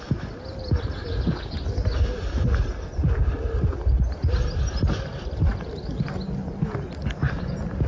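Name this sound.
horse hooves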